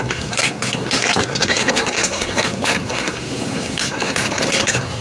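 Frying pan of oil and onion juice sizzling, with irregular sharp crackles, as curry powder is shaken in from a crinkling plastic packet.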